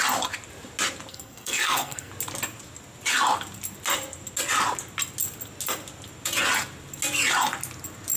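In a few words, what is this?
spatula stirring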